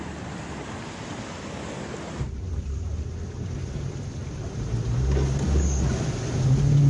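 Wind noise on a phone microphone outdoors. About two seconds in it cuts to a 4x4's engine heard from inside the cab, running as the vehicle drives, its note rising and growing louder near the end.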